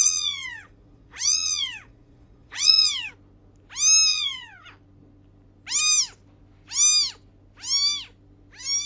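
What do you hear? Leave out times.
Young kitten meowing over and over.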